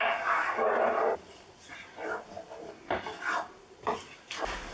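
Wooden spoon scraping and stirring a thick sauce around a non-stick frying pan on a hob: a louder stretch of scraping in the first second or so, then several fainter strokes.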